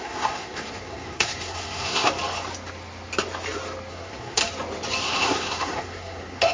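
A metal spoon stirring chicken pieces through thick masala in an aluminium pot, scraping along the pot and knocking against its side with sharp clinks every second or two.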